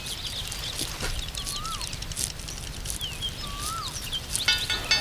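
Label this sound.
goat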